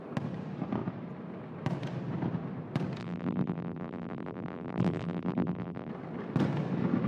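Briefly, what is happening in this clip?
Aerial fireworks display.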